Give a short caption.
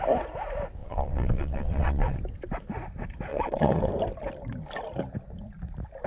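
Water rushing, gurgling and splashing around a hand-held camera as it moves between underwater and the surface, with many irregular knocks and scrapes against the camera.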